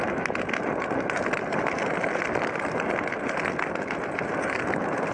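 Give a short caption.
Tricycle's hard wheels rolling fast over rough asphalt: a steady rushing, grinding road noise with many small clicks and knocks from the road surface, heard close up on the helmet-mounted camera with wind on the microphone.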